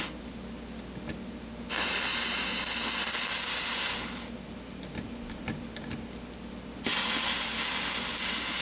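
Hakko FX-601 soldering iron tip sizzling as it is run over fluxed solder bead lines on stained glass. The hiss comes in three bursts: one ending just after the start, then two of about two seconds each, about one and a half and six and a half seconds in.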